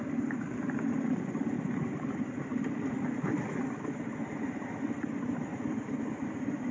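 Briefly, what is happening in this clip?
Motorcycle engine running steadily at low revs as the bike rolls slowly.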